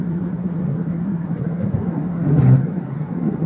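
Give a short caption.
Steady car engine hum and road noise heard from inside a moving car following another car.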